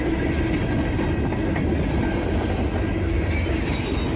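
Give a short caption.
Freight train hopper cars rolling past close by at speed: a steady rumble of steel wheels on rail, with a clickety-clack of wheels over rail joints and the crossing.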